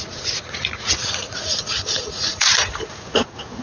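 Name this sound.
footsteps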